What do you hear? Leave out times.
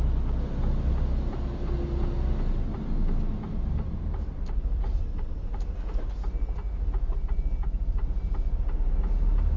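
Mercedes-Benz Actros truck's diesel engine running at low speed, heard from inside the cab.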